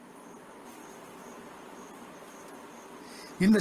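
A pause in a man's talk filled by steady faint background hiss and a faint, high, evenly pulsing chirp, before his speech resumes near the end.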